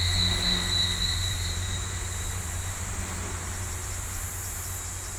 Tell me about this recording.
Summer noon, Close to the road in the woods, Insects acoustic rhythm contrast roadside traffic noise, Binaural recordings